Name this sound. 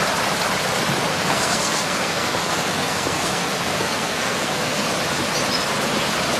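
water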